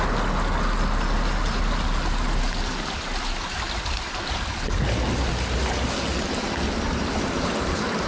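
Small woodland stream trickling and babbling steadily, with a single short knock about five seconds in.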